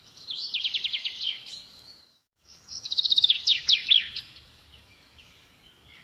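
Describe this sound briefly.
A small songbird singing.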